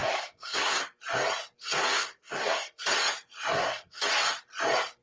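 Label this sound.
hand plane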